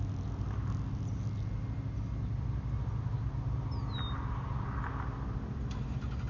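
Open shoreline ambience: a low, steady wind rumble, with one short bird call falling in pitch about four seconds in.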